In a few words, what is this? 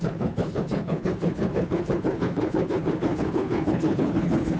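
steam locomotive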